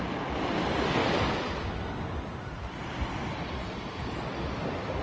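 Surf washing onto a sandy beach, one wave swelling to a rush about a second in and then fading back.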